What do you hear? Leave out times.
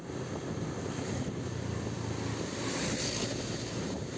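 Motorbike engine running steadily while riding along a street, under a constant rush of wind and road noise.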